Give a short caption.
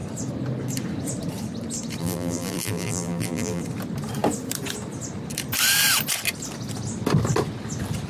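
Hand work on an ignition coil of a 2011 Lincoln MKZ Hybrid engine: scattered plastic clicks and knocks as the coil and its connector are handled.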